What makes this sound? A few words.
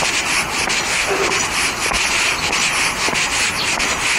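footsteps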